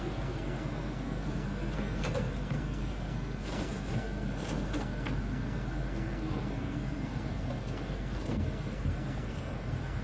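Busy shop ambience: a steady low hum and rumble with faint distant voices and a few scattered clinks and clicks.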